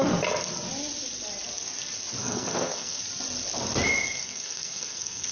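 Sliced onion sizzling as it fries in a nonstick pan, a steady high hiss, with three or four short knocks scattered through it.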